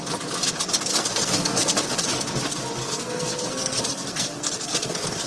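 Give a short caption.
Soft-cloth strips of an automatic car wash slapping and scrubbing over the car's windshield and body, heard from inside the car: a busy, continuous run of many quick slaps over a rumble and water spray.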